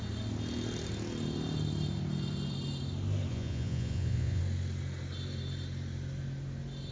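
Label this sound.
road traffic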